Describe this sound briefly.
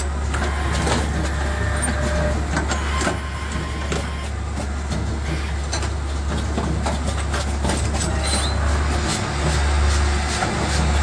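Automatic armature assembly machine for fitting rotor-shaft insulation sheaths and commutators, running: pneumatic cylinders and fixtures clack and click over and over above a steady low machine hum.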